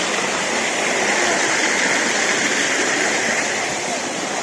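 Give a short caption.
Steady rush of running water from a stream or water channel, an even, continuous sound with no breaks.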